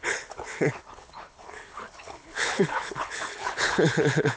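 Golden retriever whining and yipping in short cries that fall in pitch, with a quick run of yips near the end.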